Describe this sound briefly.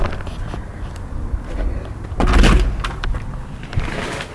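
Dishes being handled and washed: irregular clinks and knocks.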